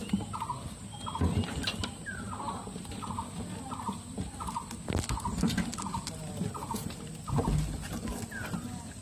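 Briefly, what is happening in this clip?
Rats squealing and scuffling in a cage as a group of white rats attacks a black rat, with scrabbling claws and ticks throughout.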